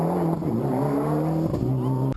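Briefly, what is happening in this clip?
Rally car engine revving hard and rising in pitch again and again as it goes up through the gears, with tyre noise, heard over several fast passes.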